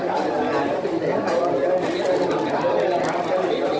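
Overlapping chatter of several people talking at a dining table, no single voice clear.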